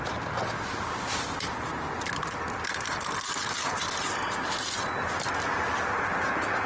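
Eggs being cracked by hand into pots of dog food: scattered sharp cracks and crunches of eggshell, the loudest about one and a half seconds in.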